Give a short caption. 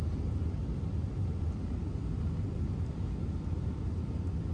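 Cabin noise inside an Airbus A319-112 on approach.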